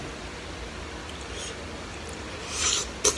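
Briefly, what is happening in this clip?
Tableware clatter while eating.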